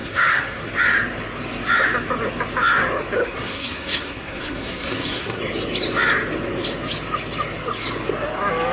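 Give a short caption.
House sparrows chirping in short, quick clusters.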